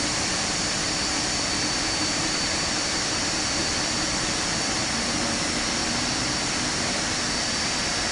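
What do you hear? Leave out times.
Handley Page Victor K2's Rolls-Royce Conway jet engines running on a ground run, a loud steady jet noise with a high whine.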